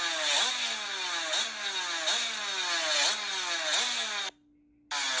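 Small two-stroke motorcycle engine revved in quick repeated blips, about one every two-thirds of a second, each one jumping up in pitch and falling back, over a steady drone. The sound cuts out for about half a second near the end, then comes back as steady tones without the revving.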